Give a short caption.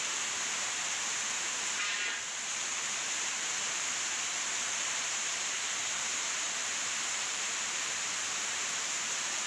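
Heavy rain pouring down steadily.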